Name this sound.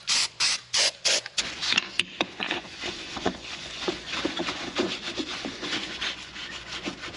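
scrubbing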